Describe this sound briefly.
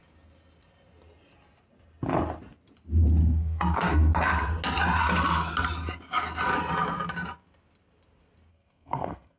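Steel slotted skimmer scraping and clinking against a metal cooking pot as boiled vegetables are scooped out of their cooking water. The sound comes in irregular bouts of clatter with short pauses between them.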